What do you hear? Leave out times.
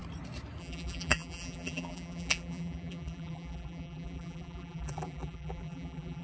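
Metal sport water bottle with a plastic flip lid being handled.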